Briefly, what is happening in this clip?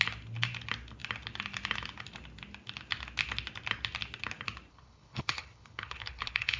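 Steady fast typing on a Bakeneko65 custom mechanical keyboard with lubed KTT Rose linear switches, MT3 keycaps and lubed Cherry stabilisers, on an FR4 half plate in a gummy O-ring mount, on a 3 mm deskmat.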